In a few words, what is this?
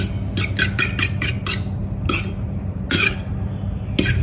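food preparation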